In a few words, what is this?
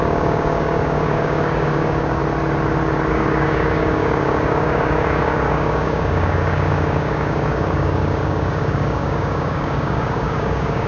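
warning siren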